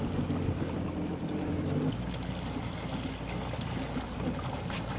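Yamaha 190 FSH jet boat's engine running steadily at low speed as the boat is turned around, its tone shifting about two seconds in, with water and wind noise underneath.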